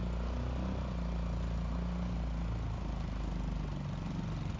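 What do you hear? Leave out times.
Small boat's long-tail mud motor running steadily at speed as the dinghy drives up a shallow river, with the rush of its prop wash.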